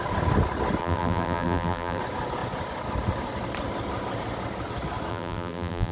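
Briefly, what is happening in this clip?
An engine idling steadily.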